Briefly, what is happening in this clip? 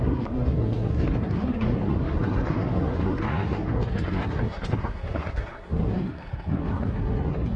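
Heavy wind buffeting on a rider-mounted action camera's microphone, over the rumble and rattle of a mountain bike descending a rough, rocky dirt trail. The noise is loud and unbroken, with brief drops in level.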